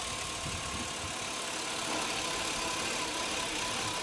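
Chevy Tahoe's Vortec V8 idling steadily, heard up close in the engine bay, breathing through a newly fitted open foam-filter cold air intake, with a thin steady whine over the engine noise.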